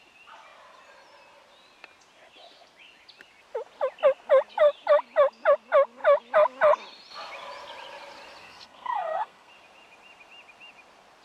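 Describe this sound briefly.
Turkey calling.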